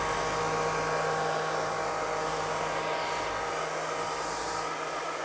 Sound effects > Objects / House appliances
Hairdryer Stereo
Close-recorded hairdryer operating at medium power. This is a demo from the full "Apartment Foley Sound Pack Vol. 1", which contains 60 core sounds and over 300 variations. Perfect for any project genre.